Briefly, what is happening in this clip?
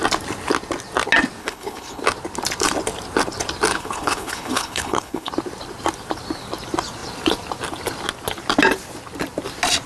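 People eating boiled pig's trotters (jokbal): close-miked chewing and biting on meat and skin, with many short, sharp clicks and smacks at irregular intervals.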